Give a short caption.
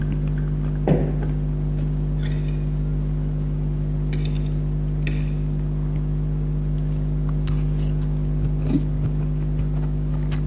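Spoon and fork clinking and scraping on plates in scattered sharp ticks.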